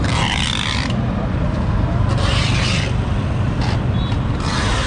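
A steady low rumble of street noise, with three short hissing scrapes about two seconds apart.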